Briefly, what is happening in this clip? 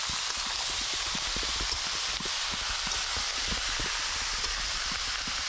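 Pork head meat frying in hot oil in a pan, sizzling with many small crackles.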